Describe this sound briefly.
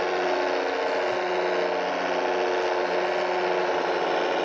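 Radio-controlled model trucks driving in mud: a steady mechanical whine from their electric drive motors and gearboxes.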